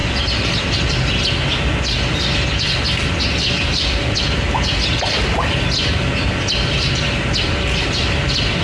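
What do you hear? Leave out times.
Many small birds chirping in quick, overlapping calls, over a steady low hum.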